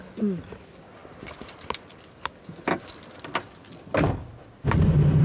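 Small clicks and rattles of someone settling into a car, then a car door shutting with a loud thud about four seconds in. A moment later the car's steady running hum comes on.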